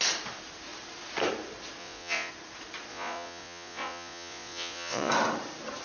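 Irregular light clicks and knocks, about eight of them, from handling a golf driver while its adjustable hosel is reset with the torque wrench to change the loft. The longest, a short rattle, comes about five seconds in.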